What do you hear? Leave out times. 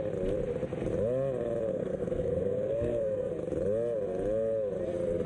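Racing boat engine running at high revs, its pitch repeatedly swinging up and down as the throttle and load change.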